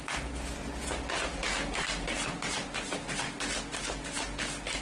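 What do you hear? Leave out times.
A deck of tarot cards being shuffled and dealt by hand: quick runs of light card clicks and slaps, broken by short pauses, over a faint low hum.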